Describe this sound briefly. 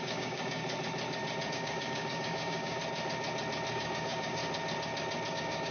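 Brother Innovis XV sewing machine running a straight stitch through fabric: a rapid, even ticking of the needle mechanism over a steady motor hum. It runs smoothly and is nice and quiet.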